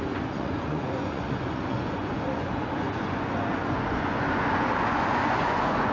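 Road traffic noise, a steady rumble from passing vehicles. Near the end a car passes close by and its tyre and engine noise swells.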